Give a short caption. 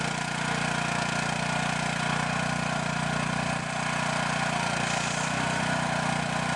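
Small engine of a Scorpion 900 articulated mini excavator running steadily as it drives a tipping dump bucket.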